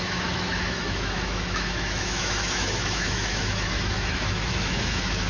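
Automatic plastic water tap assembly machines running with their vibratory bowl feeders: a steady machine hum under a broad hiss, the hiss growing brighter about two seconds in.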